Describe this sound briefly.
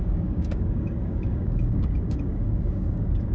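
Road noise inside a moving car.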